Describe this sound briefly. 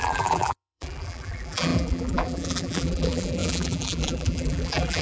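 Water poured from a kettle into a stainless-steel teapot.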